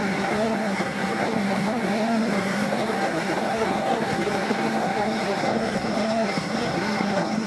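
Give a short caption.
Drill press motor running with a steady hum, its bit boring into a meerkat figurine.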